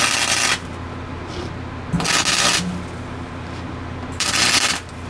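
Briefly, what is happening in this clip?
Wire-feed welder arc crackling in five short bursts as a sheet-metal patch panel is stitch-welded into a truck floor.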